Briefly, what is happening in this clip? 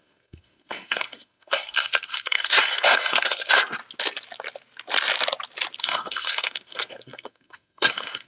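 Plastic trading-card pack wrappers being torn open and crinkled, in two spells of rustling with scattered light clicks and taps between them.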